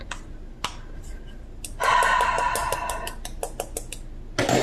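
Acrylic paint bottles being handled: a rattle of about a second, then scattered light clicks and one sharper knock near the end.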